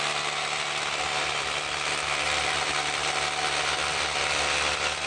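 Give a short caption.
Ridgid Octane cordless rotary hammer, set to hammer-plus-drill, running steadily under load as its bit hammers through 6-inch cured concrete.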